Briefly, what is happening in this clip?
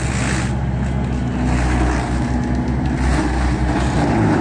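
Bobcat T300 compact track loader's diesel engine running steadily under load while its Timber Axe forestry mulcher head spins.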